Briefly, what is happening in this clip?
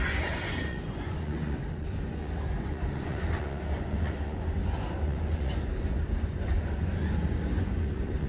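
Manifest freight train's cars rolling past close by: a steady rumble of steel wheels on rail.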